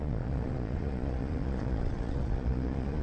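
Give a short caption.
Scania DC9 five-cylinder diesel engine of a Scania K280UD double-decker bus pulling hard on the move, heard from inside the passenger cabin as a steady low drone with a faint steady whine over it.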